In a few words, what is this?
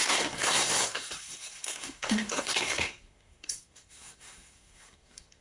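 plastic packaging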